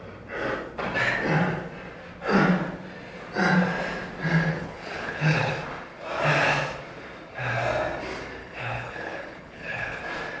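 Hard, rhythmic breathing of men under heavy physical strain: forceful exhales with short low voiced grunts about once a second, from a man bearing the weight of another who is climbing around his body.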